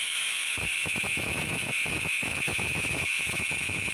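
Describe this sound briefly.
Electric angle grinder running at full speed with a loud, steady high whine, its abrasive disc grinding a small welded sheet-metal bracket held in locking pliers.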